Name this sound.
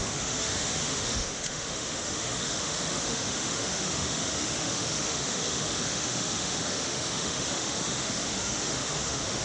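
stream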